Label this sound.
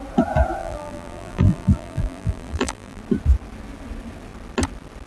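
clicking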